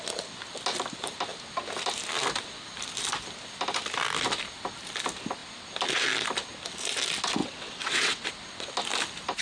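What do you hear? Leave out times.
Shredded cabbage being stuffed into a clear jar and pressed down by hand.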